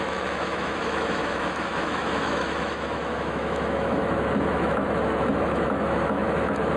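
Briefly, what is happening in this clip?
An engine running steadily.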